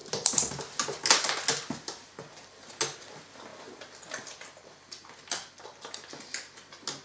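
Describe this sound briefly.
A small puppy moving about on a wooden floor and around a plastic dog crate.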